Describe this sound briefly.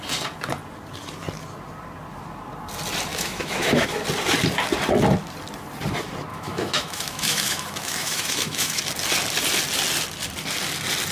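Thin plastic packaging bag crinkling as cooler parts are unwrapped by hand, after a few light handling clicks.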